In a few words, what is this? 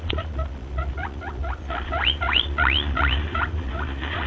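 squeaks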